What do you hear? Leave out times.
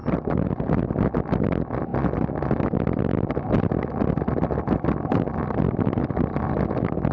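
Road bicycle climbing on asphalt, heard through a bike-mounted camera: a steady rumble of tyres and wind on the microphone, with constant small rattles and ticks from the bike and mount.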